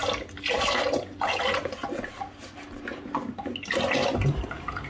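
Whole liquid cream glugging out of a carton into a stainless-steel saucepan of milk, in about four separate splashing pours.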